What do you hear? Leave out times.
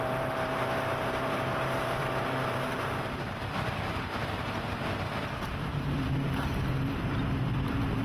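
Motorboat's MerCruiser 3.0L four-cylinder sterndrive running steadily at speed, with water rushing along the hull and wind on the microphone.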